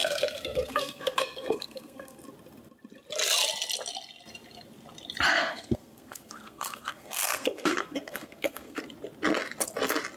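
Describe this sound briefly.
Close-up chewing of a crunchy pizza crust: a quick run of small crunches and mouth clicks.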